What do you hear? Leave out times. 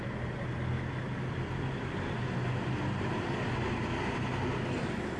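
Steady low hum of a cruise ship's machinery under a constant rushing noise.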